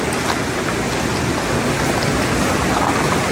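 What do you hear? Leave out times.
Fast-flowing open water of the Zanskar river rushing past the edge of the ice, a steady wash of noise, with a few faint footsteps crunching on the snow-covered ice.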